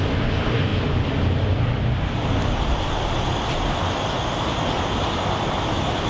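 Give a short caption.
Airliner jet engines at takeoff power, a steady loud rumble of noise.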